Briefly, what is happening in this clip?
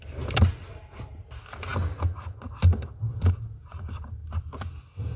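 Irregular plastic clicks, knocks and scraping as a car's A/C servo motor is handled and pushed into place on the plastic HVAC case under the dashboard.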